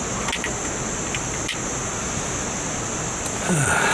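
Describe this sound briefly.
Liquid poured from a flask into a stainless-steel tumbler, a faint trickle.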